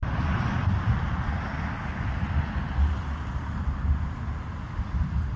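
Street traffic with a modern low-floor tram moving off along the road: a rushing hiss over a low rumble, beginning abruptly after a short gap and slowly fading as the tram draws away.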